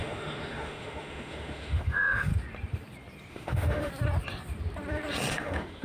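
A fly buzzing close by, a steady hum that sets in about three and a half seconds in.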